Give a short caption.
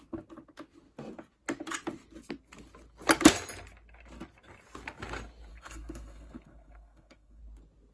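Scattered plastic clicks and knocks from a washing machine's door trim ring and its snap-on tabs being worked with fingers and a screwdriver.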